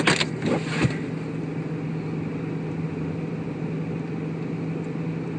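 Steady low hum of a car idling, heard inside the cabin, with a few short, sharp clicks and knocks between about half a second and a second in.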